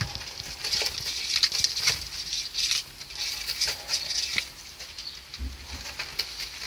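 Baby Netherland Dwarf rabbits moving about in wood shavings and hay: light, irregular rustling and crackling.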